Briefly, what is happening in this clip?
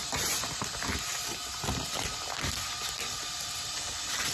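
Hands working a sheet of adhesive craft vinyl on its paper backing.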